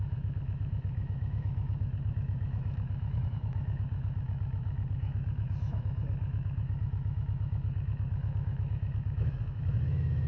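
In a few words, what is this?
motorcycle engine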